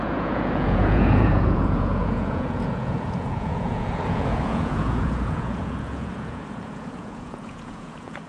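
Wind and road noise buffeting a cyclist's chest-mounted camera microphone while riding. The rumble swells about a second in and then fades away slowly.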